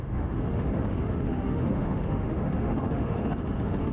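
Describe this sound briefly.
TM 250 dirt bike engine running hard on a motocross lap, heard from on the bike.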